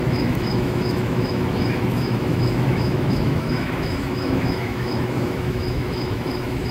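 Insect chirping steadily in short, evenly spaced high chirps, about three a second, over a low steady hum.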